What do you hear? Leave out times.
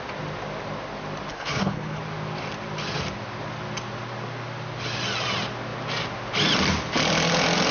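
Cordless impact driver hammering a lag bolt into a wall stud without a pilot hole.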